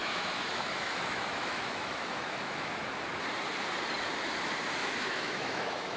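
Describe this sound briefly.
Sea surf breaking and washing on the shore: a steady rush of water that swells slightly now and then.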